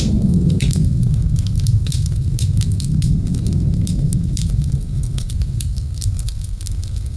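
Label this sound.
fireplace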